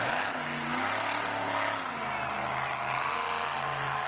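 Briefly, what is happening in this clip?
Mega truck's engine revving hard under load as it runs through a mud bog pit.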